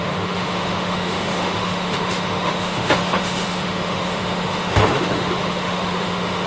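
Steady low hum of a kitchen, with two light clicks a little after two and a half seconds in and a single sharp knock about four and a half seconds in.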